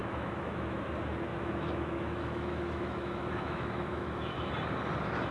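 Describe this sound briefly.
A steady engine drone, level and unbroken, under wind rushing on the microphone.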